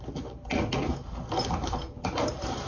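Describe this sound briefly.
A fabric backpack being handled and packed.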